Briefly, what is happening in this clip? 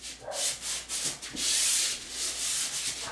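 Pole sander with a swivel-head sandpaper pad scraping back and forth over a bare drywall ceiling in repeated rasping strokes.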